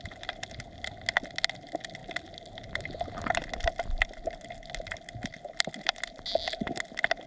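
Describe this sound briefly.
Underwater reef ambience picked up by the camera: a dense, irregular crackle of clicks over a steady hum, with a few louder pops.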